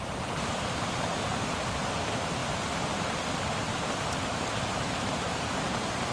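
Steady rush of white water pouring through a river weir pool, mixed with heavy rain falling.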